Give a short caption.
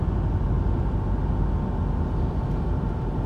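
Steady low rumble of a car driving on an asphalt road, engine and tyre noise heard from inside the cabin.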